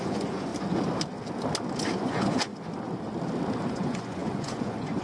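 Wind buffeting the microphone aboard a small open boat at sea, with water splashing at the hull and a few light knocks from about a second in.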